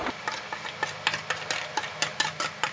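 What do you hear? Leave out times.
Metal spoon scraping and tapping against a steel bowl while thick onion, tomato and cashew paste is scraped out.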